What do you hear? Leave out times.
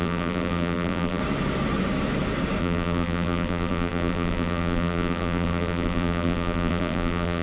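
Cabin noise inside a moving city transit bus: steady engine and road rumble.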